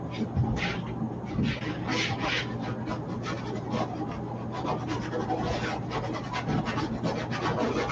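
Bristle paintbrush scrubbing and dabbing oil paint onto canvas: a quick run of short, scratchy strokes, densest through the middle.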